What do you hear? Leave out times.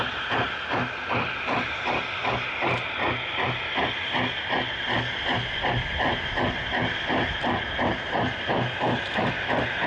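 LNWR 0-6-2T Coal Tank steam locomotive working a passenger train.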